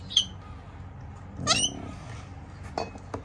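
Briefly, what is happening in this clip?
Triton sulphur-crested cockatoo chick, about two weeks old, making short squeaky begging calls while being hand-fed formula from a syringe.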